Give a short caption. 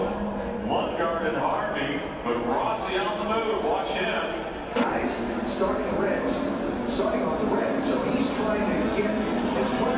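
Race-track grandstand sound: IndyCar engines on the circuit mixed with spectator chatter.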